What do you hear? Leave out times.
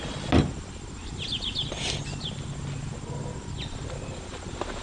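Sharp clicks and knocks of a kayak rudder's plastic blade and metal mounting bracket being handled and fitted together while a bolt is pushed through the mount by hand.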